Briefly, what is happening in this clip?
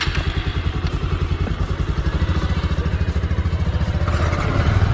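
Yamaha motorcycle engine running under way, with wind noise across the microphone.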